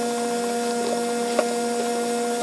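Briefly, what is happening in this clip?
A steady hum of a few fixed tones, with scattered light clicks of a fork and spatula against a nonstick pan as cake batter is folded.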